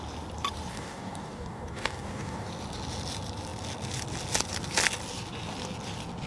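Kitchen shears snipping through a bunch of chive stalks: a few crisp cuts, the loudest two about three and a half and four and a half seconds in, over a steady outdoor hiss.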